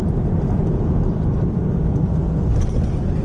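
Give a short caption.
Steady engine and road rumble heard from inside a moving 2002 Volkswagen Beetle (vocho).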